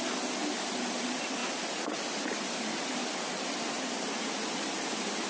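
Steady rushing of a rocky mountain stream and its small cascade, an even hiss of water, with two faint clicks about two seconds in.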